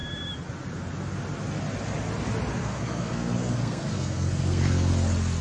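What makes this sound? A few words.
vehicle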